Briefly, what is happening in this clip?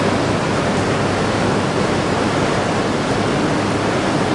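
BlueWhale BW-07 hot tub running with its jets on, the water churning and the arcing fountain jets splashing back into the tub: a steady rushing of water.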